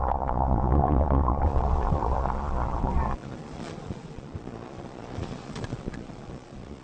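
Wind buffeting the microphone over sea surf on rocks, loud and low. About three seconds in it drops suddenly to a quieter, steady wash of waves breaking against the rocks.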